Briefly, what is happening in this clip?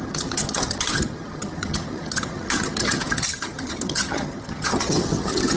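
A small tool clicking and scraping against the plastic forearm panel of a Transformers Masterpiece Optimus Prime figure as the panel is pried open: irregular sharp clicks and taps throughout.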